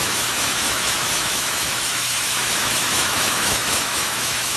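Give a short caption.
Steady hiss of compressed air blasting from an air blow gun clamped wide open, the jet holding up a floating, spinning screwdriver.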